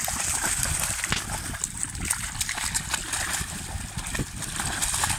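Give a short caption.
Cane corso puppies and an adult dog wading through shallow river water, a run of irregular small splashes and sloshes.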